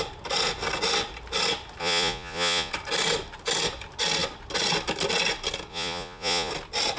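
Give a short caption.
A hand-forged hook tool cutting a jacaranda bowl blank on a spring pole lathe.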